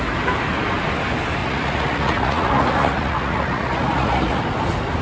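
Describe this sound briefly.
City street traffic below.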